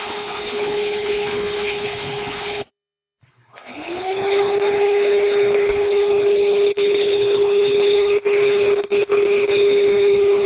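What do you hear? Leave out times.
Handheld cordless UV dust-mite vacuum switched on.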